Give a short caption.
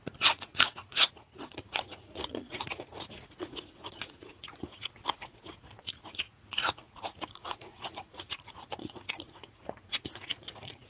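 Close-miked chewing with sharp, irregular crunches, from eating raw Chinese cabbage leaf dipped in sambal.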